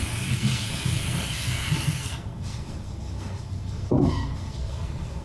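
E-cigarette drawn on hard: a steady hiss of air and vapour pulled through the atomizer, which cuts off about two and a half seconds in, then a short breath sound about four seconds in as the thick cloud is exhaled.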